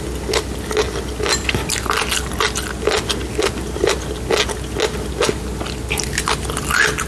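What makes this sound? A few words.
chewing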